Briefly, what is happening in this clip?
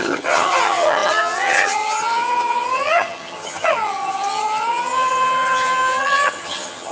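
Tasmanian devil calling.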